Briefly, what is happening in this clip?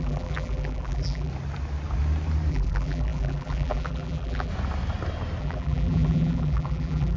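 Car engines running as cars drive off one after another.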